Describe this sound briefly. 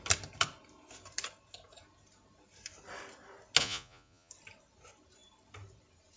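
Scattered sharp plastic clicks and knocks from a Panasonic KX-T4311 answering machine's cassette mechanism as it is gripped and worked loose from its plastic housing.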